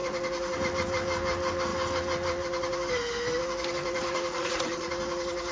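Electric motor of a homemade PVC-pipe cup washing machine running with a steady hum, its pitch dipping briefly about three seconds in.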